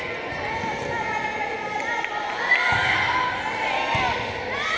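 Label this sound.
ball bounce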